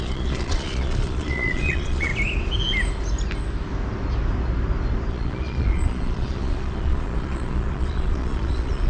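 Birds chirping over a steady low outdoor rumble, with a cluster of short calls about two to three seconds in and a few more near the end.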